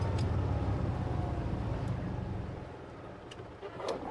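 E-Z-GO golf cart driving along a paved cart path, its running sound fading as it slows to a stop, with a few sharp clicks near the end.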